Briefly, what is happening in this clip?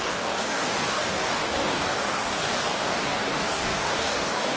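Steady, even rushing of river water, the River Severn flowing under the bridge.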